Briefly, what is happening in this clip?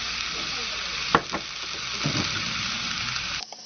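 A knife cutting bacon on a wooden cutting board, a scattering of sharp knocks.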